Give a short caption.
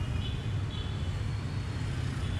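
Street traffic rumbling steadily.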